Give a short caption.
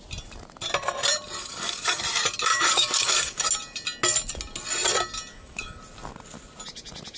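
Small metal shovel scraping snow off a wooden feeder board, in about six bouts of rasping strokes with short pauses between.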